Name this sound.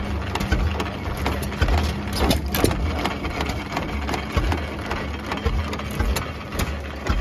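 hit-and-miss engine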